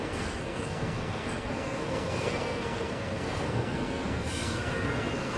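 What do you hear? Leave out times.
Double-stack intermodal container train rolling past at speed: a steady rumble of well-car wheels on the rails, with a thin wavering wheel squeal and an occasional sharp clank.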